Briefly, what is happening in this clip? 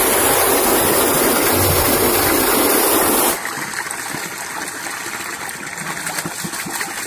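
Muddy water gushing over a concrete inlet lip and splashing down into a borewell recharge pit chamber, a loud even rush.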